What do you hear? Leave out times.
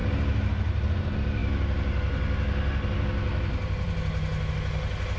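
Honda Pioneer 1000-5 side-by-side's parallel-twin engine running as it drives over sand dunes, heard from the cab, with a heavy low rumble. The engine pitch rises and falls several times as the throttle and gears change.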